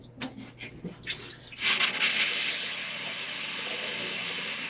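Small plastic knocks as the food processor bowl and lid are handled, then the electric food processor runs for about three seconds from about two seconds in, a steady whirr that fades slightly near the end.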